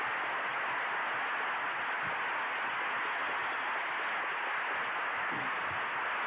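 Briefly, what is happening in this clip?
An audience applauding.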